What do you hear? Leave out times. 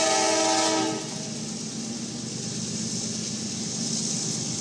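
A freight train passes close by.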